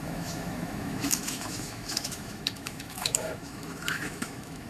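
Thin plastic film lid being peeled back off a small plastic cup, crinkling and crackling in a run of sharp crackles that starts about a second in and lasts around three seconds.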